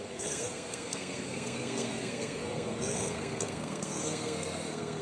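Road traffic: an intercity coach driving past and away, with motorcycles, its engine running with a wavering tone over steady road noise. A few short high hisses sound now and then.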